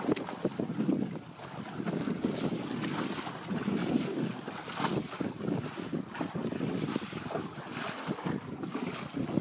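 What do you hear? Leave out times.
Wind buffeting the microphone in uneven gusts, over water slapping and rushing along the hulls of a WindRider 16 trimaran sailing through choppy water.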